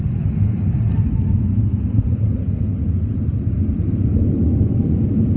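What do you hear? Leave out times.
Automatic car wash tunnel machinery heard from inside the car's cabin.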